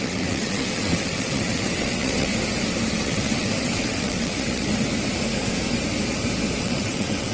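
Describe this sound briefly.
A 4x4 driving through flowing floodwater about 300 mm deep over a concrete causeway: a steady, loud rush of water around the vehicle over the running engine.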